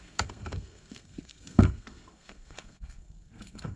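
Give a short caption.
A few sharp knocks and clunks on a kayak.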